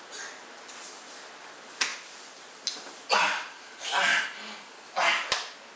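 A man and a small boy play-wrestling on a bed: a string of short, breathy grunts and huffs, about five in a few seconds, with two sharp slaps, one about two seconds in and one about five and a half seconds in.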